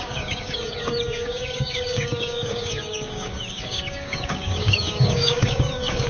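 A flock of young Rhode Island Red chicks peeping faintly: many short, falling peeps overlapping without a break.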